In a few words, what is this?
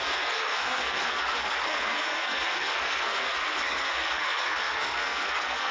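audience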